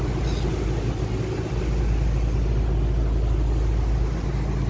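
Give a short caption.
Steady low rumble of a passenger ferry under way, its engine and the wind on the phone's microphone on the open deck mixing into one continuous noise.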